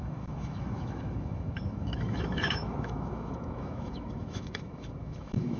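Steel hand auger bit being set back into a hole bored in a log and turned by hand, with a sharp clinking about two and a half seconds in and a short low scrape of wood near the end.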